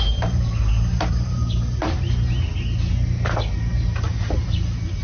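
About five sharp knocks, a second or so apart, over a steady low rumble, with faint insect and bird calls.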